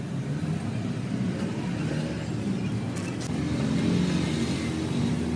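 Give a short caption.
A motor vehicle's engine passing by.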